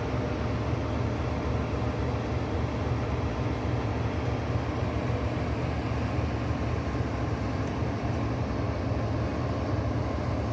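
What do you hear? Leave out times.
GEU-40 diesel-electric locomotive departing.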